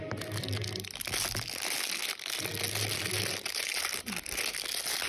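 Continuous crinkling and crackling of LOL Surprise plastic wrapping being handled and pulled open.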